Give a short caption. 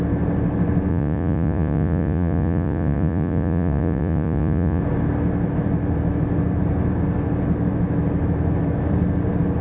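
Volvo B7TL double-decker bus heard from inside the lower deck while under way: a steady drone of its seven-litre six-cylinder diesel and loud cooling fan, with a strong constant hum over the noise of the running gear.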